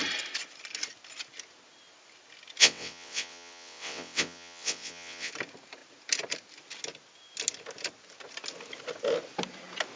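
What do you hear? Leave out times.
Plastic and metal parts of a 1991 Ford F-150 steering column clicking and rattling as they are fitted by hand, with keys jangling on their ring in the ignition lock.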